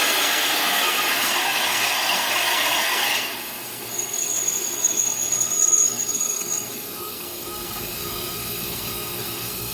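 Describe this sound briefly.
Industrial machinery running with a steady hum.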